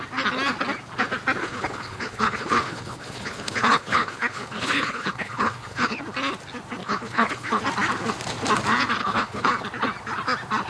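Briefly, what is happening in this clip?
A flock of domestic ducks, mostly Pekins, quacking without a break, with many calls overlapping.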